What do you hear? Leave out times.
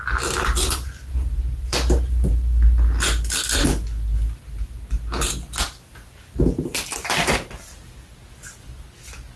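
Double-sided tape runner being drawn along the edges of cardstock in several short, faint strokes, the dispenser scraping over the paper.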